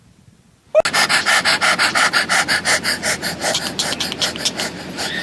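Rapid, dog-like panting by a person with his tongue out, about six quick breaths a second. It starts suddenly about a second in, after a moment of silence.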